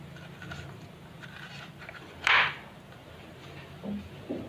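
Kitchen knife cutting through a pumpkin wedge and striking a wooden cutting board: one sharp knock about halfway through, then two softer knocks near the end.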